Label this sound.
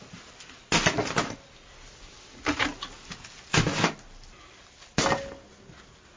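dishes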